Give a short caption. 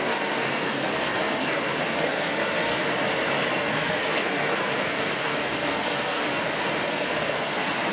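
Automatic A4 paper roll-to-sheet cutting machine running: a loud, steady mechanical noise.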